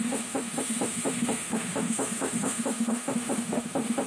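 A cooking spoon stirring quickly in a pot of frying food, knocking against the pot about seven times a second over a steady sizzle.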